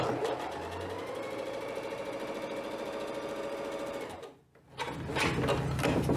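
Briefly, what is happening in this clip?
Bernette 05 Academy sewing machine stitching a seam through layered quilt fabric at a steady, rapid run.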